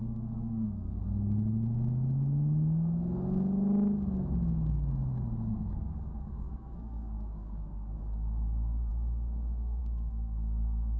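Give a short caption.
Car engine heard from inside the cabin, with road rumble.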